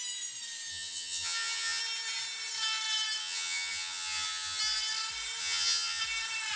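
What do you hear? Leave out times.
Wen rotary tool's abrasive cutoff wheel grinding into a steel screw: a steady high motor whine over a harsh grinding hiss.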